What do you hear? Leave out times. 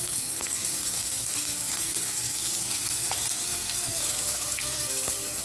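Julienned ginger and browned garlic sizzling in hot oil in a nonstick pan, with a spatula scraping and tapping against the pan as it is stirred.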